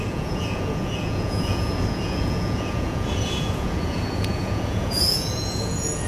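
Steady low rumble of a Korean-built Cairo Metro Line 1 car standing at a platform. Faint high chirps come early, a click about four seconds in, and a short high squeal that falls in pitch about four and a half seconds in.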